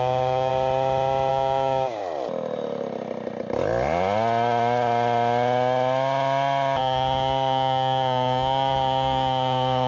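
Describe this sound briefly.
Stihl 070 two-stroke chainsaw running at full throttle under load, ripping lengthwise through an ulin (ironwood) log to make planks.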